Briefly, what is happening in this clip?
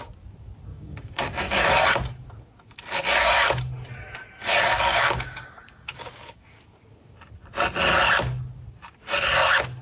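Hand file being stroked across the cutters of a Stihl 460 chainsaw's chain to sharpen it. Faint strokes come first.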